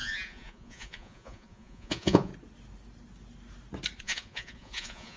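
Sharp clicks and knocks from handling a Conair Curl Secret automatic hair curler, with a loud cluster about two seconds in and a few lighter clicks between three and a half and five seconds in.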